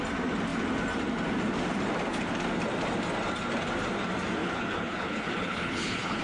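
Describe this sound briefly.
Steam locomotive Speyerbach and its passenger coaches passing close by on the rails.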